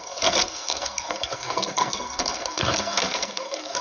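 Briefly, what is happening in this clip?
Wire whisk stirring thick polenta in a stainless steel pot, a run of irregular clicks and scrapes as the wires knock against the pot, working in freshly added grated parmesan.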